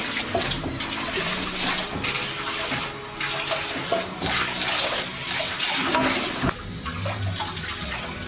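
Water spraying from a salon backwash basin's handheld shower head onto wet hair and splashing into the basin as the hair is rinsed, easing off about six and a half seconds in.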